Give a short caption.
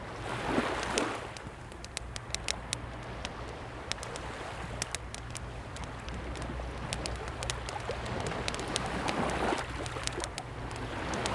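Wood campfire crackling with frequent sharp pops, over calm sea waves washing onto rocks.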